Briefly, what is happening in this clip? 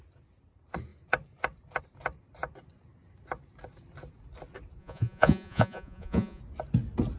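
Kitchen knife slicing shiitake mushrooms on a wooden board: irregular sharp taps of the blade striking the board.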